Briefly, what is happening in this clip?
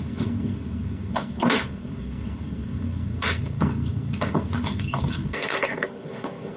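Wiper-motor gears being scrubbed with a brush in a plastic tub of water: splashing and sloshing with scattered knocks.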